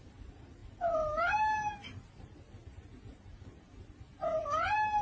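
A cat meowing twice, about three seconds apart. Each meow lasts about a second and dips, then rises in pitch.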